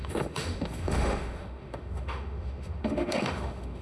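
Plastic lunch container being opened by hand. There are a few small plastic clicks, then a scraping rub of the lid about a second in, and a clatter of plastic near the end as the lid is set down.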